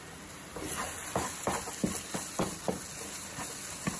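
Spatula stirring and scraping thick coriander upma in a nonstick frying pan, with a low sizzle of freshly added ghee underneath. Sharp clicks of the spatula against the pan start about a second in and come two or three times a second.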